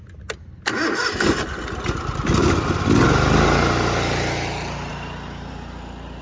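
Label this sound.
pressure washer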